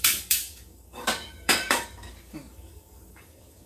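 A frying pan knocking against the metal burner grate of a gas stove as it is set down and moved into place: five sharp metallic clanks in the first two seconds, then a couple of fainter knocks.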